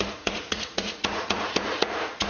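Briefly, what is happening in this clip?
Metal meat-tenderizer mallet pounding garlic cloves in a zip-top plastic bag on a stone countertop.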